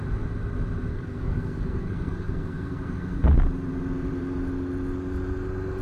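Suzuki Bandit 600's inline-four engine running steadily under way, over rushing wind and road noise. A brief loud thump comes a little past halfway, and the engine note rises slightly near the end.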